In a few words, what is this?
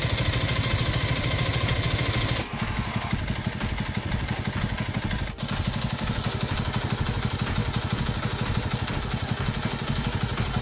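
motorcycle engine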